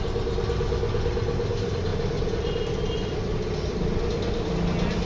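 A steady mechanical hum of an engine or motor running at an even pitch, unchanged throughout.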